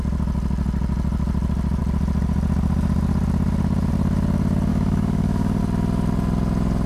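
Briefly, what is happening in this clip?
Yamaha XSR700's parallel-twin engine running at low, steady revs, heard from the rider's seat.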